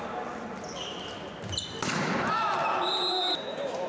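Volleyball rally in a reverberant sports hall: high squeaks of shoes on the court, a sharp hard hit on the ball about two seconds in that ends the point, then players' shouts.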